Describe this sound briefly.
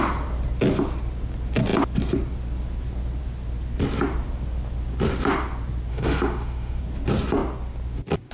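Chef's knife chopping onion and garlic on a bamboo cutting board.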